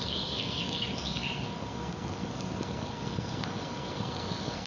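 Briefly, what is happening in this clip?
Campfire of hazel sticks burning, with irregular sharp crackles and pops over a low steady rustle of flame.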